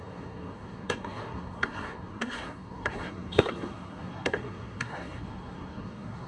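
A spatula scraping thick blended ice drink out of a plastic blender jar into a plastic cup: soft scraping with about six sharp knocks of the spatula and jar, roughly one a second.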